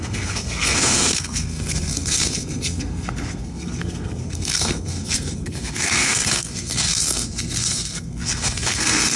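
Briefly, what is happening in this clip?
Wet, soapy Sahara dry-floral foam being crushed and crumbled between fingers.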